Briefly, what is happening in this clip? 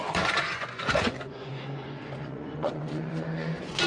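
Knocks and clatter of salvaged metal computer equipment being handled in an SUV's cargo area.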